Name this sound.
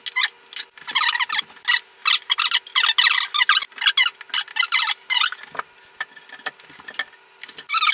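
furniture assembly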